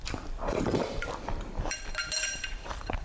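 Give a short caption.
Close-up eating sounds: slurping soup from a spoon and chewing, with many small wet mouth clicks.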